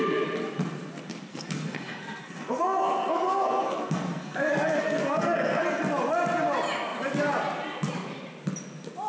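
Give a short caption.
A basketball dribbled and bouncing on a sports-hall floor, with boys' voices calling and shouting over it, all echoing in the large hall.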